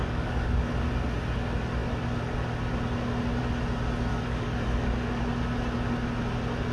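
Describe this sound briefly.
Steady low machine hum with an even hiss under it, the continuous background drone of a room appliance.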